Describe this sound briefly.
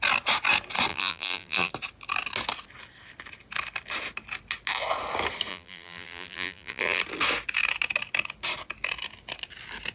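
Close-up paper handling in collage work: sheets of paper scraping, rustling and clicking against a journal page, with many small sharp clicks.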